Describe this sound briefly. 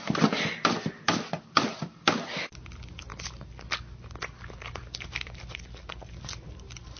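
A few scattered faint clicks.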